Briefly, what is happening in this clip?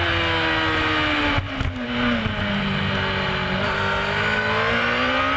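Carburetted 600cc inline-four of a Honda CBR600F4 race bike. The revs fall as the rider brakes into a corner.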